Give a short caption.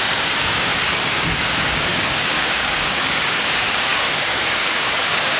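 Heavy thunderstorm downpour pouring onto leafy trees: a dense, steady hiss of rain, with a few brief low rumbles scattered through it.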